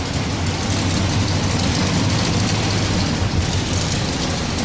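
Chevrolet modified 4x4 pulling truck's engine running steadily at low speed as the truck comes into the arena before its pull.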